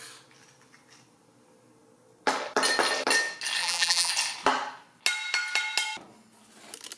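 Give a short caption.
Ice cubes and kitchenware being handled.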